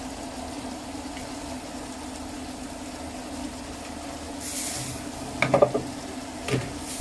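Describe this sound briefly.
Vegetables simmering in a little water in a non-stick pan on an induction cooktop, over the cooktop's steady hum.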